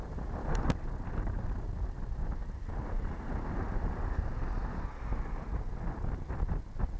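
Wind buffeting the microphone in a steady low rumble, with one sharp click about a second in.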